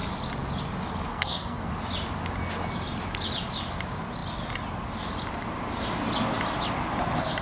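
Small birds chirping repeatedly, short high chirps coming two or three a second, over a steady outdoor background noise with a few sharp ticks.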